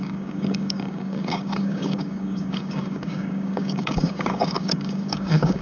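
Screwdriver and fingers working a plastic cruise control switch loose from a Ford Explorer steering wheel: small clicks, scrapes and plastic crunches, thicker in the second half, with two sharper clicks. A faint steady hum runs underneath and stops shortly before the end.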